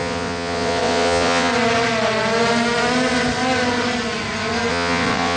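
Holy Stone HS700E quadcopter buzzing in flight, a steady propeller whine whose pitch wavers up and down as the motors adjust their speed. It gets louder and hissier about one and a half seconds in.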